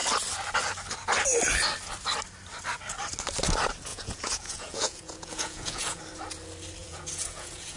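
A blue-nose bully dog panting close by, amid short knocks and rustles.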